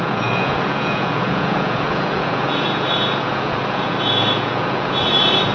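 Hot air gun blowing steadily, a constant even noise, as it heats the gum coating on a washing-machine circuit board to soften it. Several brief high-pitched tones sound over it, most in the second half.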